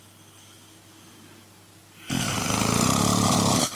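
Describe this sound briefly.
A sleeping person snoring.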